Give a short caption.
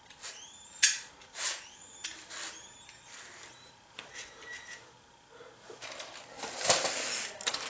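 Lego Technic toy trucks climbing over a Lego Technic racer: hard plastic pieces clicking, knocking and clattering against each other.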